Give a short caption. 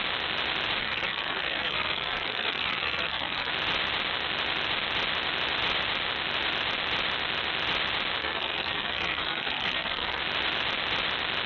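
Loud, steady static hiss with no breaks or changes, a fault in the recording's sound that covers anything else.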